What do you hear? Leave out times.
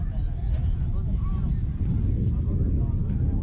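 Wind rumbling on an outdoor camera microphone, with distant voices calling and chattering across a ball field.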